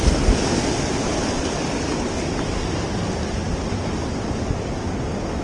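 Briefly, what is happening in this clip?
Ocean surf breaking and washing over the rocks of a jetty.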